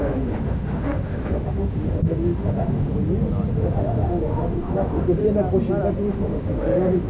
Rue de La Muraille, Vions, France - Dans l'herbe
Dimanche à Vions près de la salle polyvalente lors de l'évènement code source proposé par bipolar. Quelques criquets dans l'herbe, les visiteurs et participants .
France métropolitaine, France, 18 September, ~15:00